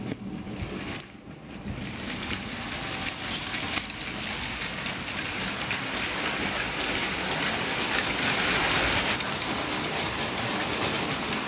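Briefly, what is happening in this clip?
Battery-powered Plarail Advance toy Shinkansen trains running on plastic track: a steady whirring rattle of their small motors and wheels.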